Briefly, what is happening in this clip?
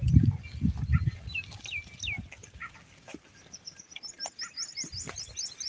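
Sheep bleating faintly a few times.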